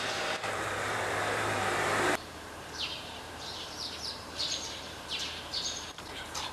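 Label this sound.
vehicle, bird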